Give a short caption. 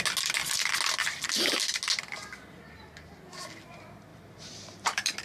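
Aerosol can of black spray paint, rattling and hissing.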